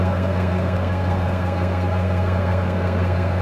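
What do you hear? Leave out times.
Truck engine idling steadily: a low, even hum that never changes speed.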